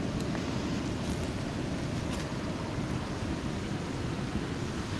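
Steady rushing of river water, a constant even noise, with a few faint clicks.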